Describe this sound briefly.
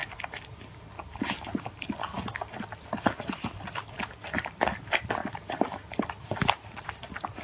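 Siberian husky mother licking and mouthing her newborn puppy: a steady run of wet mouth clicks and smacks.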